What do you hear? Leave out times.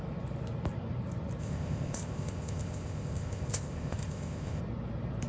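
Fingers picking and peeling at a tiny plastic LOL Surprise doll capsule, making scattered faint clicks and crackles.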